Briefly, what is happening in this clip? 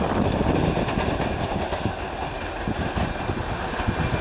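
Two-section 2TE10M diesel locomotive running light past, its wheels clattering over the rail joints over the running of its diesel engines.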